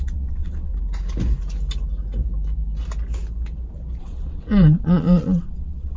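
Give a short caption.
A person chewing a fried chicken biscuit.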